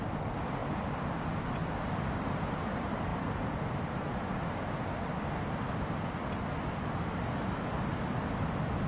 歐厝沙灘, Kinmen County（ - At the beach
At the beach, Sound of the waves
Zoom H2n MS+XY